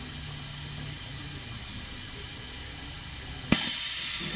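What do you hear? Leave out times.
Pneumatic piston liquid filling machine dosing soap into plastic bottles in quick shots.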